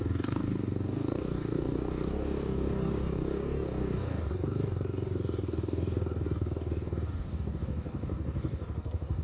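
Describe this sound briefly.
Honda TRX400EX ATV's air-cooled single-cylinder four-stroke engine running along a rocky trail, its note dipping briefly a few times.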